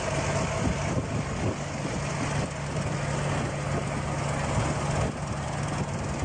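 Farm tractor engine running steadily while it works a hydraulic-arm ditch mower along a ditch bank.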